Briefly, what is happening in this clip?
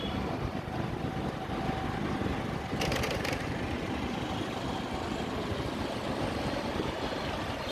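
Road noise from riding along a busy city street: a steady rumble with a continuous whine, several short high-pitched horn beeps from the surrounding rickshaws and scooters, and a few sharp knocks from bumps in the road.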